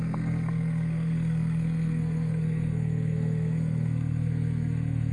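Honda CR-Z's 1.5-litre four-cylinder engine idling steadily on a cold start through a straight-piped exhaust, a low drone at the tailpipe.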